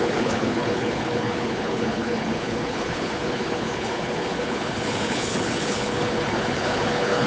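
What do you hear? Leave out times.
Virgin Trains passenger train rolling slowly past along the platform: a steady hum over the rumble of wheels on rail.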